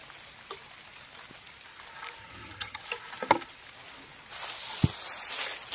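Rustling of dry bamboo leaves and small clicks as a green bamboo tube and a machete are handled on the ground. There is a sharper knock about three and a half seconds in, and a heavier thud about five seconds in.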